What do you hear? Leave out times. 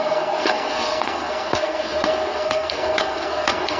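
Footsteps climbing outdoor stairs. A few light steps come first.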